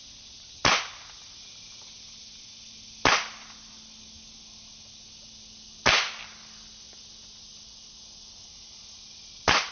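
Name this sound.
rifle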